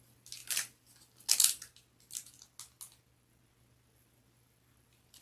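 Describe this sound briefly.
Crinkling of a sealed Topps Stadium Club card pack's foil wrapper as it is gripped and handled.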